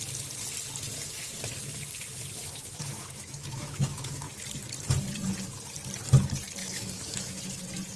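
Kitchen tap running steadily onto eggs held in the hand as they are rinsed, splashing into a stainless steel sink. A few soft knocks come about halfway through and shortly after.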